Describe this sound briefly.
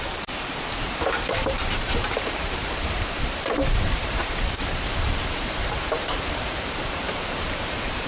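Raw seasoned ducks being handled and set down on a stainless steel tray.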